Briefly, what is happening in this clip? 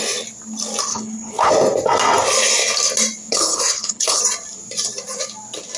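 A metal utensil scraping and clinking against an aluminium cooking pot as food is scooped out onto a glass plate.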